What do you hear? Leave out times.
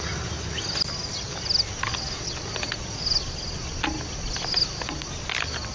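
Insects in a field.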